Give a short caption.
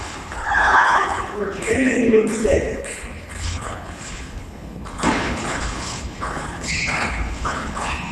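Table tennis rally: the ball clicks back and forth off the rubber-faced paddles and the table top in quick, irregular hits, echoing in a large hall.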